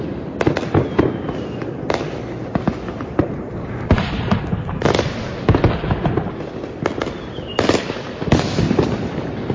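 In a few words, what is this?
fireworks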